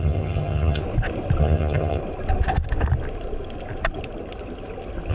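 Muffled underwater noise heard through a sealed camera housing, with scattered clicks and knocks: one a little over a second in, a louder cluster of low knocks around the middle, and a sharp click about four seconds in.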